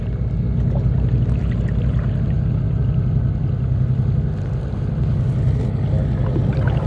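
A boat motor running with a steady low hum, with light trickles and drips of water around a sea kayak.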